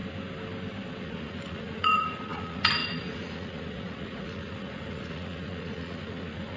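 Two clinks of a metal fork against a dish, a short ringing one about two seconds in and a sharper one a second later, over a steady low hum.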